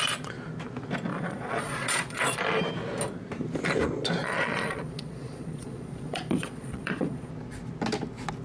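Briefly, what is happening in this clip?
Small metal lockpicking tools, a brass lock cylinder and a plastic parts tray being picked up and set down on a work mat: scattered light clicks and clinks.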